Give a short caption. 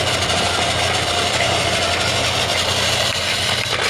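Battery-powered Thomas TrackMaster toy train motors whirring steadily as the engines run along plastic track.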